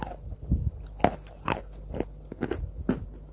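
Close-miked biting and chewing of white eating chalk: a run of sharp, dry crunches about every half second.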